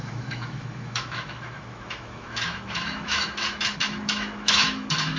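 Adjustable metal dumbbells clicking and clinking as they are gripped and handled on the floor: an irregular run of about a dozen sharp clicks, thickest near the middle.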